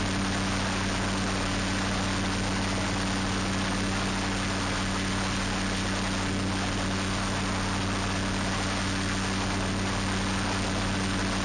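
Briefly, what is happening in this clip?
Starflight ultralight trike's engine and propeller running steadily in cruise, a constant low hum with a rush of wind noise over it and no change in pitch or power.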